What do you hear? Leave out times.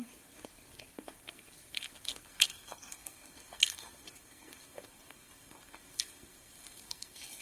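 Close-miked eating: crunchy bites into a Korean fried chicken drumstick dipped in stretchy melted cheese, with chewing. The crunches come irregularly, a few sharper than the rest.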